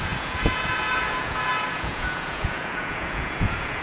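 Chalk writing on a blackboard: a word chalked out with a few short soft knocks of the chalk against the board, over a steady low background rumble.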